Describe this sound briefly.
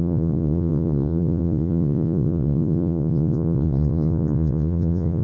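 Steady low rumble of a car's road and engine noise as it drives, heard from inside the cabin.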